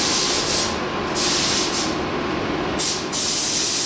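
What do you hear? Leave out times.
Compressed-air spray gun hissing as it sprays primer onto a car body, the hiss stopping briefly a dozen times where the trigger is let go between passes. A steady hum runs underneath.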